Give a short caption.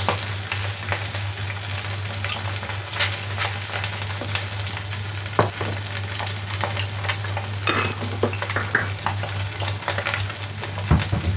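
A whole fish frying in hot oil in a wok: a steady sizzle with scattered small pops and crackles of spitting oil.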